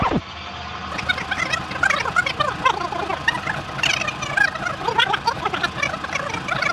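A dense chatter of many birds calling at once, short chirps and squawks overlapping.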